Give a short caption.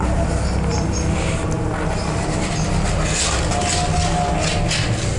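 Newborn kittens suckling at their mother cat's teats.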